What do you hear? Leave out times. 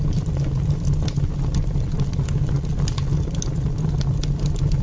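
Open fire crackling.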